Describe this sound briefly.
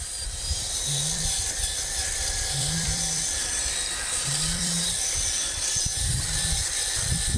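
Steady high chirring of night insects over a grassy field.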